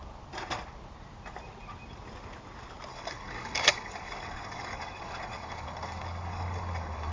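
A single sharp crack about four seconds in, short and without a long tail, with a fainter clack near the start. Low background noise runs throughout, and a low steady hum comes in near the end.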